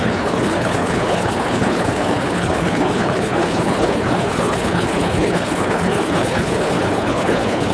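Fine 0000 steel wool rubbing over a cold-blued steel tap handle, heard as a scratchy hiss over a steady low hum.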